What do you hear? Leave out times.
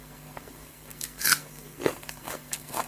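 Close-miked chewing of a mouthful of rice and egg curry.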